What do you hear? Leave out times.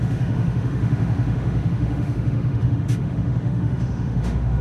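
Street ambience dominated by the steady low rumble of vehicle traffic engines.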